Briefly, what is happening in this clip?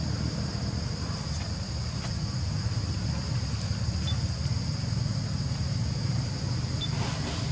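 Outdoor ambience dominated by a steady high-pitched insect drone, with a low steady rumble underneath and a few faint scuffs and tiny chirps.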